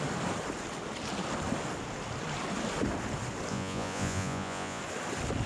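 River water rushing and churning around a paddling raft, with paddle blades splashing into the current now and then and wind buffeting the action camera's microphone.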